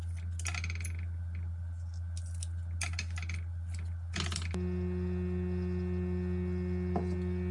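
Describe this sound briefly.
Steady low electrical hum with scattered clicks and taps of bowls, bottles and utensils being handled on a kitchen counter.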